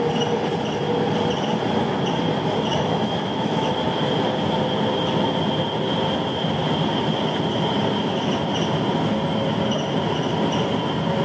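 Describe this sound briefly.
Rubber-tyred Siemens Cityval metro train running through a tunnel, heard from on board.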